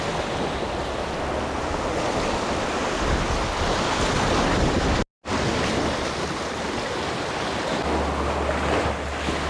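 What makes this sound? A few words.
wind and waves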